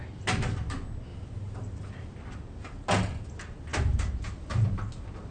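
Several sharp knocks on wood, the loudest about halfway through: nails being driven into the wooden roof trusses.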